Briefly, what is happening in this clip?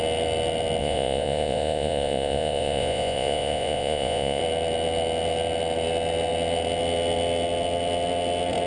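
1971 Tunturi Maxi moped's small two-stroke engine running while being ridden.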